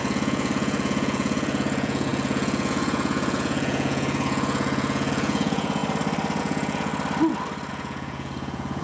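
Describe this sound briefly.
Small gasoline engine of a Woodland Mills HM130MAX band sawmill running steadily.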